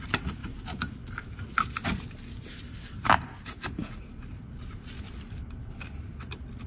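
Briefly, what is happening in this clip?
Scattered small metallic clicks and clinks as a Honda Foreman 500 ATV's front brake caliper and new pads are handled and fitted back over the brake disc.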